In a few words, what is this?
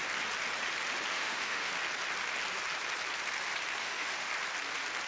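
applause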